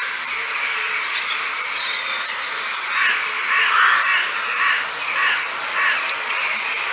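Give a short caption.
Outdoor birdsong.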